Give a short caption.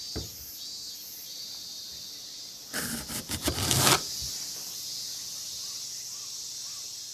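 A kitchen knife cutting through a large, crisp Keisui Japanese pear on a wooden cutting board.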